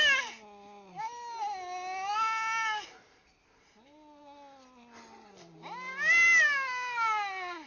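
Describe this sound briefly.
Two domestic cats caterwauling at each other in a fight standoff: a string of long, wavering yowls that rise and fall in pitch, one after another with short pauses between.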